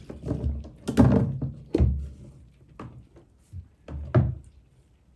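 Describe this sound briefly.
Drum flaps of a top-loading Electrolux EWT1567VIW washing machine being unlatched and swung open by hand: a short series of clicks and metal-and-plastic thunks.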